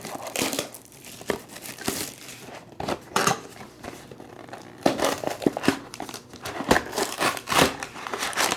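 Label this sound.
plastic wrap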